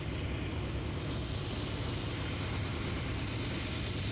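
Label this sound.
freight train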